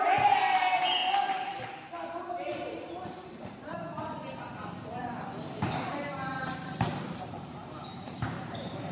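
Volleyball being played: players and onlookers shouting and calling, loudest just after an attack at the net, with several sharp thumps of the ball being hit or striking the court in the second half.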